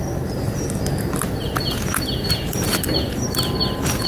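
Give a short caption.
Husky puppy gnawing a stick, with scattered clicks and cracks of teeth on wood.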